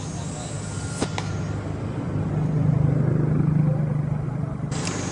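A motor vehicle's engine hum that swells to its loudest about three to four seconds in and then eases off, as a passing vehicle does. A couple of sharp clicks about a second in.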